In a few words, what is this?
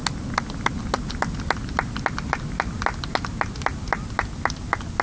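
clapping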